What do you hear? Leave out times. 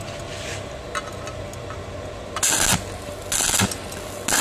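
Stick (arc) welding with a 3.2 mm electrode on 1 mm sheet steel.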